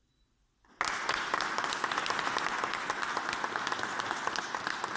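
About a second of silence, then an audience breaks into applause, many hands clapping steadily.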